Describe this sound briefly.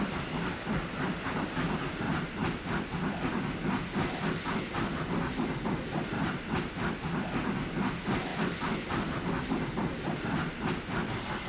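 Steam train running.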